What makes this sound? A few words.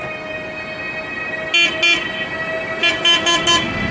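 train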